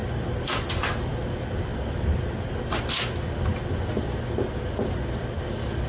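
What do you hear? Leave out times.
A few sharp, light clicks over a steady low hum.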